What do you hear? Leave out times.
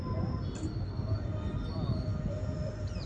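Passenger train coaches rolling slowly along a station platform: a steady low rumble from the wheels and track, with thin, high wheel squeal tones at several pitches coming and going.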